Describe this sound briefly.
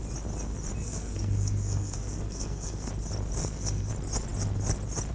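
Crickets chirring steadily in a high-pitched, pulsing drone, with a faint low hum and a few light clicks beneath.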